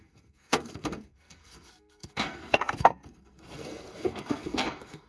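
Clatter and knocking of junk being shifted by hand: plastic bottles, a lid and other debris knocked against each other, in three short bursts.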